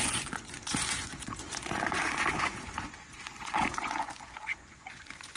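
Irregular rustling and crackling from a fresh moso bamboo shoot's husk being stripped by hand and a plastic bag being handled, with a sharp snap a little before four seconds in.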